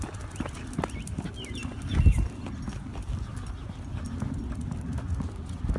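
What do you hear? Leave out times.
Steady footsteps and light clicking steps of a person and a small dog walking on a leash along a concrete sidewalk.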